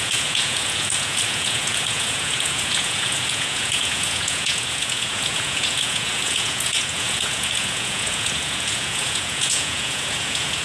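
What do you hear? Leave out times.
Heavy rain falling steadily onto standing floodwater and wet ground: an even hiss dotted with many close drop ticks.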